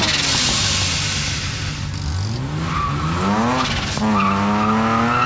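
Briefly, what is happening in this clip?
A BMW drift car's engine revving up and down again and again over long, wavering tyre squeal as the car slides, with a steady low hum underneath.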